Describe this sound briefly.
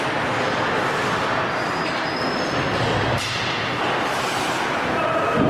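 Ice hockey play in an indoor rink.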